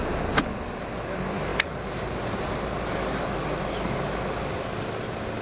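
Car engine idling steadily, a low even rumble, with two sharp clicks about half a second and nearly two seconds in.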